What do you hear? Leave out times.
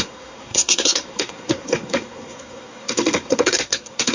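Chef's knife rapidly chopping and mincing garlic cloves on a cutting board.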